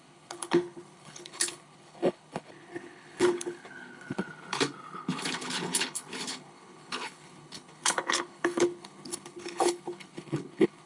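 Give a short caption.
Irregular clicks and light knocks of small hard objects being handled on a wooden workbench, a few of them sharper and louder.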